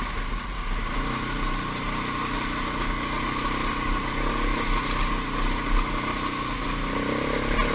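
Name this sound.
dirt bike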